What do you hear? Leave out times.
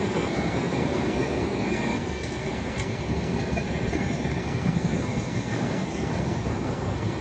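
Passenger train hauled by an electric locomotive passing at speed: a loud, steady rush of steel wheels on rails with clatter over the rail joints.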